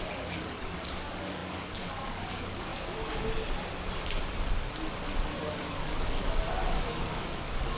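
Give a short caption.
Steady rain falling on roofs and the street.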